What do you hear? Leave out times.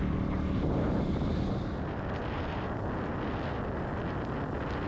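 Small motorcycle engine running steadily while riding, with wind buffeting the microphone.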